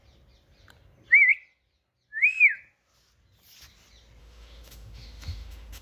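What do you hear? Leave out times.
Two short, loud, high whistled notes.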